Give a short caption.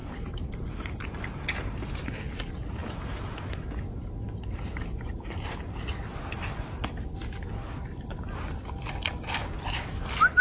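Sika deer biting and crunching dry deer crackers (shika senbei), a run of faint crisp crunches and clicks.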